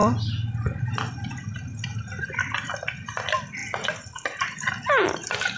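Water trickling from a metal pot into a steel bowl of ground mustard paste, then a spoon stirring the thinned paste, with scattered light clinks and taps of the spoon against the steel bowl.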